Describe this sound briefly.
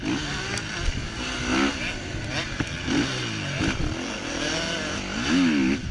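Motocross bike engine heard up close from a camera mounted on the bike while it races on a dirt track, revving up and dropping back again and again through gear changes and throttle.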